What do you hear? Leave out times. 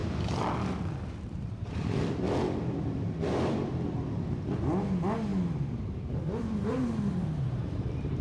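A stream of cruiser and sport motorcycles riding past one after another with a steady low engine rumble.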